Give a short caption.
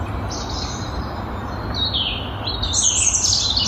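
Birds chirping and singing, many short high calls overlapping one another throughout, over a steady low hiss.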